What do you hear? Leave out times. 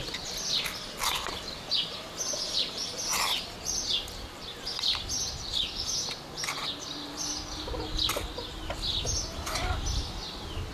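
Small birds chirping over and over.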